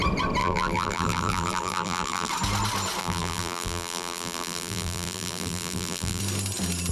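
Hosokawa Micron Pulverizer hammer mill's open rotor spinning below full speed and winding down, its swing hammers giving a rapid, repeating metallic clatter.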